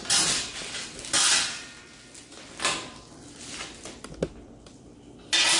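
Plastic wrap and bubble wrap crinkling in several short bursts as metal oven baking trays are unwrapped and handled, with one light knock of a tray past the middle.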